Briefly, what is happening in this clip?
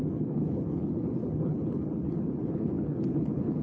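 Steady in-flight cabin noise of an easyJet Airbus A319: the even, low rush of the jet engines and airflow.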